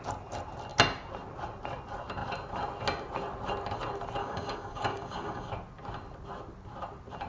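Threaded pull-in tool being unscrewed after seating a new shaft seal in a gearbox cover: a run of irregular metallic clicks and ticks as it is turned, with one sharper click about a second in.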